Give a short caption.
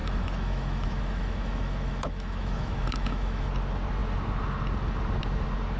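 Semi truck's diesel engine running steadily at low speed while the tractor-trailer is pulled forward to reposition it, with a few sharp clicks scattered through.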